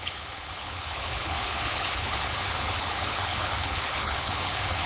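Pot of chicken ginger soup heating on a gas burner: a steady bubbling hiss over a low hum, a little louder after the first second.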